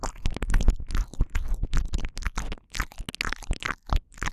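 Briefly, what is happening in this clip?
Intense wet mouth sounds right against a microphone, ASMR 'ear eating': dense tongue clicks, licks and smacks with a deep rumble under them. They come in long bursts, broken by three short silences.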